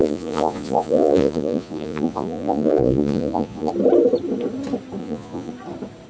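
Domestic pigeon cooing: a series of low, rolling coos, one after another, growing fainter near the end.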